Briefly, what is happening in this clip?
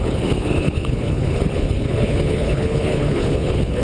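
Motorcycle engine running under way, heard from on the bike with wind noise.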